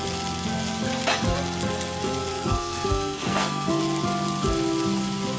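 Vegetables sizzling as they fry in a metal kadai, with a couple of sharp clinks and then a quick run of metal spatula clinks against the pan near the end as stirring starts.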